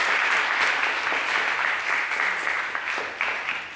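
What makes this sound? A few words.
applause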